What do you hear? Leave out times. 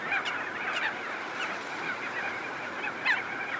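A flock of birds calling continuously in a faint, busy chorus of short chirps, with a few louder sharp calls standing out.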